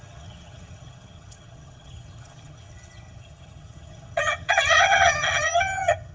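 A rooster crows once about four and a half seconds in, a single call that rises and then holds its pitch, cut off abruptly. A low rumble runs under it, and after the cut there is a steady hiss.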